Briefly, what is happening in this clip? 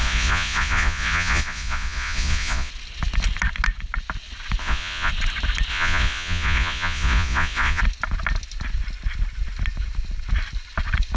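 Full-suspension mountain bike rattling and clattering over a leaf-covered trail at speed, with many quick knocks and clicks from the bike and tyres over the ground. Wind buffets the microphone in a steady low rumble underneath.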